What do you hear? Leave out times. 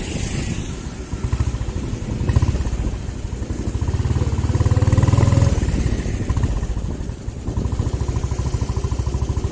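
Motorcycle engine running under way, rising and falling with the throttle.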